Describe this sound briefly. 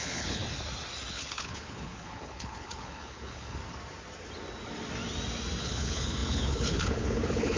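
A motor vehicle's engine running amid road and traffic noise.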